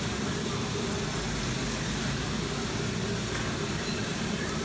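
Gas wok burners under the noodle woks, burning with a steady low rumble.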